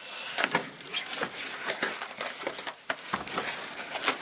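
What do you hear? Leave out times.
Utility knife slicing packing tape on a cardboard shipping box, with tape tearing and cardboard flaps scraping open in irregular rasps and clicks.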